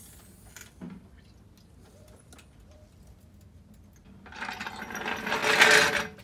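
Hydraulic floor jack being let down, with faint clicks and a knock about a second in, then about four and a half seconds in its wheels rattle as they roll across the concrete floor for under two seconds while it is pulled out from under the car.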